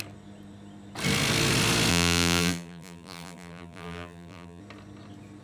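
Industrial high-speed lockstitch sewing machine run at full speed for about a second and a half, then cut off abruptly as the pedal is pressed back to brake it. A steady low hum lies underneath, and light clicks and rustles of fabric being handled come after.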